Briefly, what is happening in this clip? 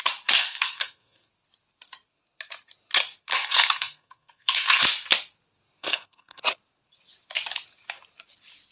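Pump-action shotgun being handled at the receiver.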